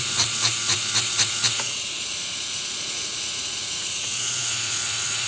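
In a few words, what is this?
tattoo machine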